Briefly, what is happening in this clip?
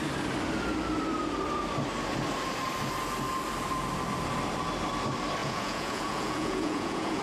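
Diesel multiple-unit trains running through a station, one moving off and another arriving. The engines and wheels on rail make a continuous rumble.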